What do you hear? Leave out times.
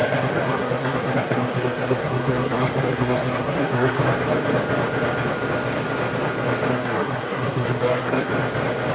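Inside a TTC T-1 subway car running eastbound: a steady rumble of the wheels on the rails.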